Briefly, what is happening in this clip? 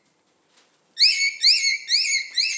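Male cockatiel giving its mating call.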